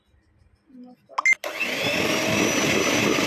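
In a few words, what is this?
hand mixer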